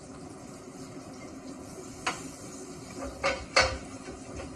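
Metal tongs clinking against a skillet three times, once a little past two seconds in and twice close together about a second later, over a soft steady sizzle of garlic and chili pepper frying in olive oil with anchovy.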